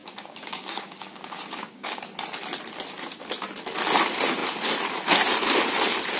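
A plastic courier mailer bag being slit with a small blade, giving faint scattered crackles. From about three and a half seconds in comes louder, continuous crinkling and rustling of the plastic as the bag is pulled open and a cardboard box is slid out of it.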